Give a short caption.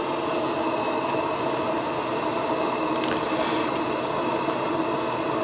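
A fork mixing soft biscuit dough in a plastic bowl, with a few light clicks, over a steady, even hiss and hum.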